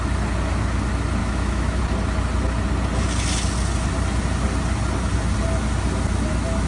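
Water tanker truck's engine running steadily as it drives slowly while spraying water, with a constant hiss of spray; the hiss grows brighter for about half a second around three seconds in.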